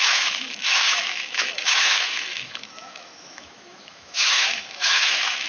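Hands stirring and raking dried pigeon peas in a woven basket: a run of short rustling, rattling sweeps of grain against the weave, with a quiet spell of about a second and a half in the middle before two more sweeps.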